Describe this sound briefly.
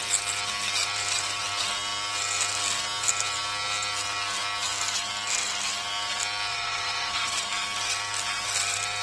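Electric shaver running continuously with a steady buzzing hum.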